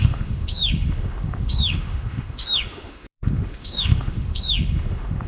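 A small songbird singing a series of short, sharp, down-slurred whistled notes, about one a second, over a low rumble. The sound cuts out briefly about halfway through, then the same phrase repeats.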